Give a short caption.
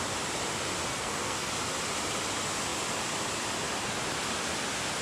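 Steady rush of water pouring through a concrete spillway: an even, unchanging hiss.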